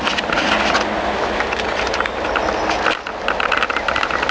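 A bicycle being ridden over a rough towpath: wind on the microphone and a rapid rattling crackle from the tyres and the bike-mounted camera. The sound changes briefly about three seconds in, and the rattling is denser after that.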